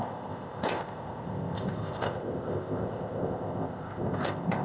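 A few faint, sharp metal clicks as thin linkage rods are hooked into the choke and throttle arms of a Honda GCV160 carburetor: the loudest about a second in, another just past two seconds, and two close together near the end. Faint steady background noise underneath.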